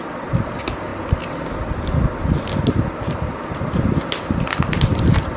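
Paper seal strips being torn from an iPhone 12 mini box while it is handled: scattered rustles, crinkles and light taps, with soft thumps as the box moves on the bed.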